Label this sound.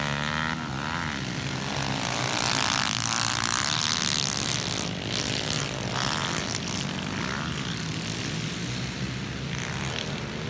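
dirt bike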